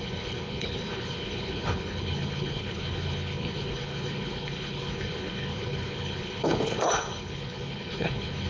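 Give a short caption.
Brass water shut-off valve parts clinking and knocking against metal as they are handled at a bench vise.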